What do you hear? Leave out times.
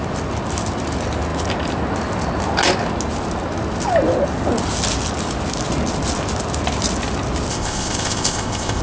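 Slate chippings clattering and crunching in many quick irregular clicks under miniature labradoodle puppies scampering and tussling.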